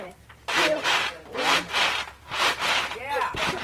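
Backyard trampoline being bounced on by two people: rhythmic rasping swishes from the mat and springs, about four bounces, one every three-quarters of a second.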